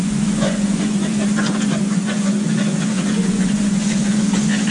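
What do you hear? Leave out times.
Steady, loud mechanical hum on one low tone that never changes, with faint scattered taps and rustles over it.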